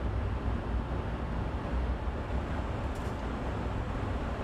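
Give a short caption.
Papers and small hardware being handled.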